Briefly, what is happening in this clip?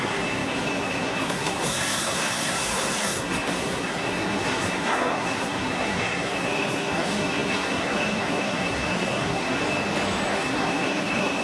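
Steady machine noise of a six-axis robot cell cutting and finishing a plastic car dashboard.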